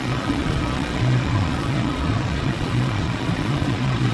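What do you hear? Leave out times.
A steady low mechanical hum, like an engine running at idle, unchanging throughout.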